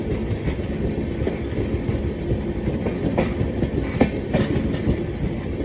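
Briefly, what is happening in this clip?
Indian passenger train running: a steady rumble of wheels on rails, with a few irregular clacks as the wheels pass over rail joints.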